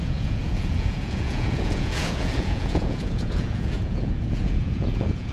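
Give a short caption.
Freight train wagons rolling past at speed, their wheels clattering over the rail joints with many sharp clicks over a heavy, steady rumble.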